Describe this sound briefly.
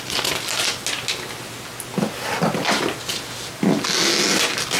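Clear packing tape being pulled from a tape dispenser and pressed onto a cardboard box: a string of irregular short ripping pulls.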